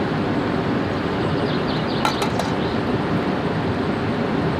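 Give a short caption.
Steady rushing noise of a nearby waterfall.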